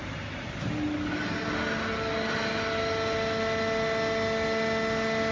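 Fully automatic horizontal hydraulic baling press running: a steady machine hum, joined about one and a half seconds in by a steady whine of several pitches, and getting louder about half a second in.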